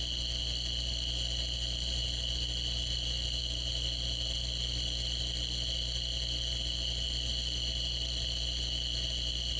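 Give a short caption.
Steady mechanical hum of a saltwater aquarium's pumps and powerheads: a low drone with a steady high whine over it.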